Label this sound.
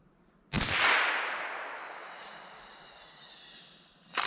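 rifle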